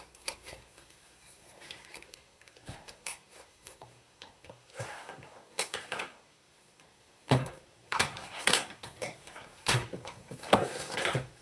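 Clicks, knocks and rattles of a 1970s AEPI desk fan being handled and wrestled apart: its wire guard and housing knock and scrape against each other and the bench. The sounds are scattered at first, with a sharp knock about seven seconds in and a run of louder knocks and rattles after it.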